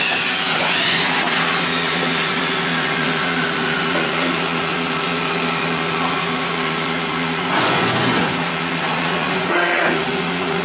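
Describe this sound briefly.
Mazak SQR-200 CNC lathe running a turning program: a steady machine hum.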